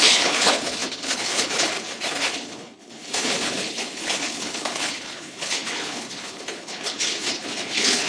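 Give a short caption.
Latex 260 modelling balloons squeaking and rubbing against each other and the hands as they are twisted and tied together.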